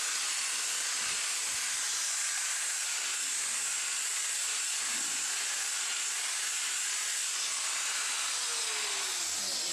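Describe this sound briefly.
Angle grinder with a diamond polishing pad running against a tile edge: a loud, steady high hiss.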